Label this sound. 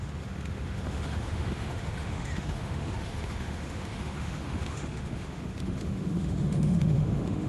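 stream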